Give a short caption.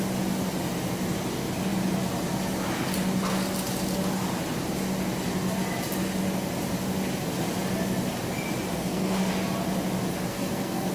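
Steady, loud, low mechanical hum of supermarket machinery such as refrigeration or ventilation, with a few scattered faint clicks.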